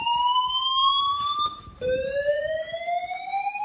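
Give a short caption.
Voice-evacuation fire alarm speaker of a Notifier NFS2-640 system in alarm.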